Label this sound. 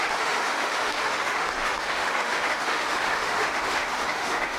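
applause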